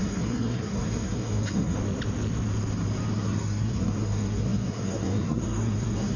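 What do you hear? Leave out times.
Ruby-throated hummingbird's wings humming as it hovers at a feeder, a low steady hum.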